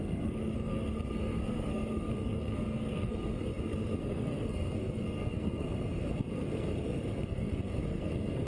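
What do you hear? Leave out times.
Radio-controlled T-28 Trojan model airplane in flight, heard from a camera under its wing: a heavy rush of wind on the microphone over the steady drone of its motor and propeller.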